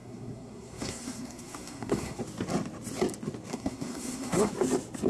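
A cardboard shipping box being handled and turned over: irregular knocks, taps and scrapes on the cardboard, starting about half a second in and getting busier and louder.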